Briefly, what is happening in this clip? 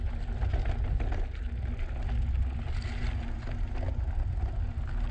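Drop-bar mountain bike riding a rocky dirt trail: tyres crunching over rock and gravel, with scattered clicks and knocks from the bike over bumps and a heavy wind rumble on the microphone.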